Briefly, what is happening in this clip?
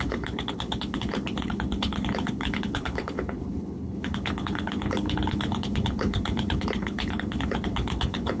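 Continuous typing on a Sangeo60 60% custom mechanical keyboard with lubed switches and lubed Cherry stabilizers, fitted with GMK Crimson Cadet keycaps: a fast, even run of keystrokes broken by a few brief pauses.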